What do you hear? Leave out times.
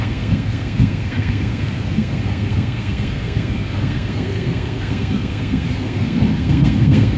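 Train carriage running along the track, heard from inside the coach at an open window: a steady low rumble of wheels on rail, with irregular clicks and knocks as the wheels pass over rail joints.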